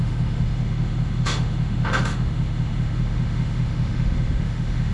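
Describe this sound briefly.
Heavy truck engine running steadily at a low rumble.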